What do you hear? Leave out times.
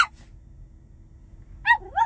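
Small dog vocalizing back in a 'talking' exchange.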